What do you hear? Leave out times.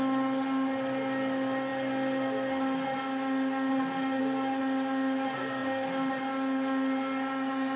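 CNC router spindle running steadily with a high whine as a V-bit engraves letters into hardwood.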